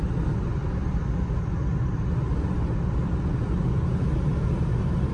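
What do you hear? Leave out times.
Engine, tyre and wind noise inside a Fiat 500's cabin as the car speeds up to highway speed.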